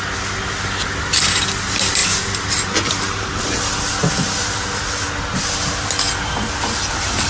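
Clothes hangers clicking and scraping against a metal rack rail as garments are pulled out and handled, a few scattered sharp clinks over a steady low hum.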